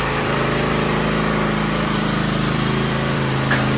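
John Deere riding lawn tractor's engine running at a steady speed as the tractor drives forward, an even, unchanging hum.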